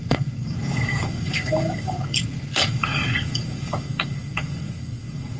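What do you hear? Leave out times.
Hands slapping and brushing against each other while signing: four sharp claps.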